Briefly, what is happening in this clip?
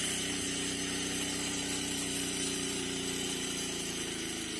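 Small petrol engine running steadily.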